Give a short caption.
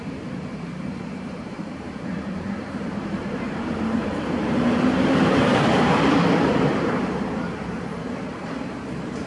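Motor vehicle sounds in the background.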